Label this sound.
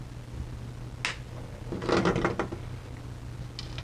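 wire cutters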